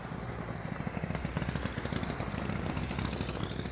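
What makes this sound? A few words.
race car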